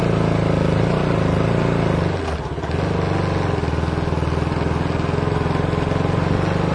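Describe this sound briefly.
Motorcycle engine running under way at low speed, heard from the bike itself.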